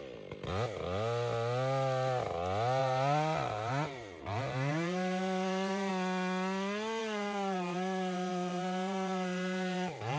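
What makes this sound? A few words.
chainsaw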